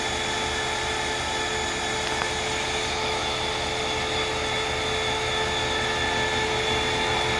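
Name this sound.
diesel locomotive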